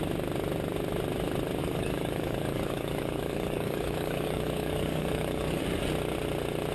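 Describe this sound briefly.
Go-kart engine running hard on track, its pitch rising and falling slowly as the kart accelerates and lifts for corners, over a steady rush of wind on the onboard microphone.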